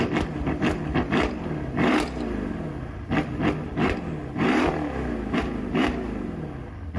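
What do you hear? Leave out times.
Mercedes-AMG S63 (W222) 5.5-litre twin-turbo V8 revved in quick repeated blips, each one falling straight back. The exhaust has its Guerrilla bypass valves open and the mid mufflers deleted.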